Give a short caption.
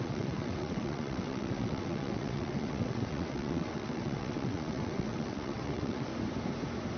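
The 2002 Ford F-150's A/C blower pushing air out of a dash vent: a steady rush of air. The air is cooling down, a sign that the newly replaced blend door actuator is now sending the air through the cold side.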